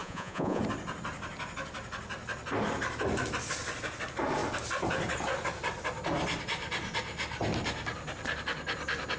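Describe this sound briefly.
Dog panting fast and rhythmically, tired and overheated after running in summer heat.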